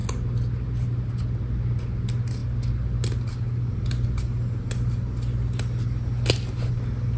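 Small scissors snipping through a decal sheet: scattered soft clicks and snips, with one louder snip about six and a half seconds in, over a steady low hum.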